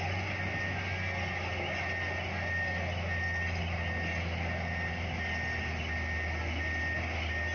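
A heavy vehicle's reversing alarm beeping at an even rate, over the steady low running of diesel engines.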